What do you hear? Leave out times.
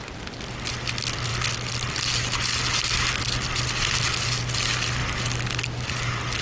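Blizzard gusts driving snow against the camera.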